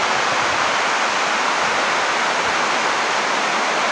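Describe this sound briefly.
Heavy rain falling on a greenhouse roof of 80-micron UV plastic sheeting, a steady, even hiss that does not let up.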